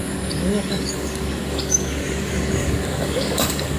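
Wind buffeting the microphone and tyre noise of bicycles rolling along a paved road, a steady rumble, with a sharp click about three and a half seconds in.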